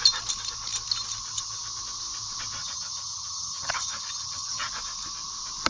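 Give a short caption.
A dog tugging on a rubber squeaky toy.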